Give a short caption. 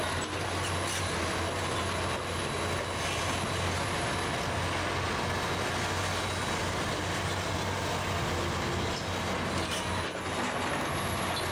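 Liebherr R 960 crawler excavator working: its diesel engine runs steadily under load with a hydraulic whine that rises briefly in pitch, while it handles a large concrete block. A few short knocks of rubble come through.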